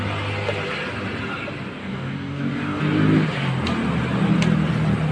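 A motor vehicle engine running, its low hum rising in pitch and getting louder over the second half, with a few light clicks.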